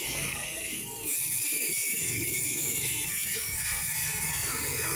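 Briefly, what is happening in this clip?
Wind rushing over the microphone of a moving motorcycle, with a steady hiss over the engine and road rumble.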